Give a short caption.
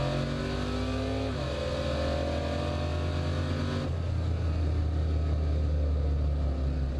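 Drag car's engine, heard from a hood-mounted camera.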